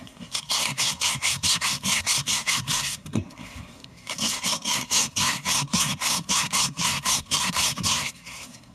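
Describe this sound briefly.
Worn 80-grit sandpaper rubbed by hand inside the bore of a Jonsered 625 chainsaw cylinder, in quick scratchy back-and-forth strokes that come in three spells with short pauses between. It is scouring aluminum transfer off the cylinder wall.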